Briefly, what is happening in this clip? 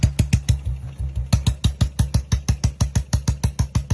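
Royal Enfield single-cylinder motorcycle engine running.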